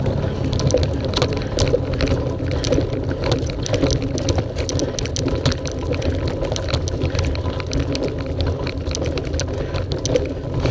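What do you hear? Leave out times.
Bicycle jolting slowly up steep cobblestones: tyres drumming on the stones and the bike rattling in a dense, irregular patter of clicks and knocks over a steady rumble.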